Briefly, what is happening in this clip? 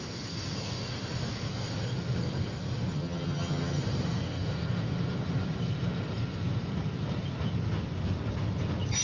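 Covered freight wagons rolling past on the rails with a steady low rumble.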